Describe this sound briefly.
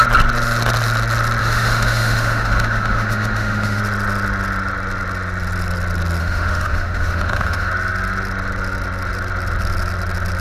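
Go-kart engine running hard on track, picked up by a camera mounted on the kart.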